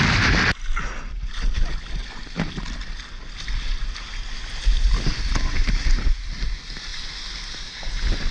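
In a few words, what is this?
water splashing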